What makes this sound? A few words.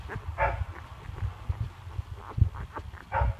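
puppy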